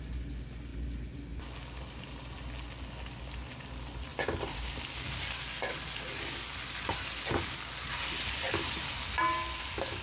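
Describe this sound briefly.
A few light knocks and handling sounds.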